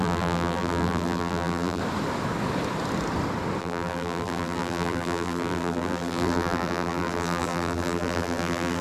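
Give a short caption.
Ocean surf breaking and washing over a rock ledge: a steady, loud rushing of water.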